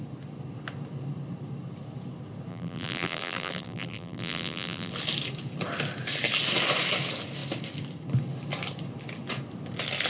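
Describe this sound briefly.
Paper trading cards and packs being handled: crinkly rustling and small clicks of cards sliding against each other, in several bursts with quieter gaps between.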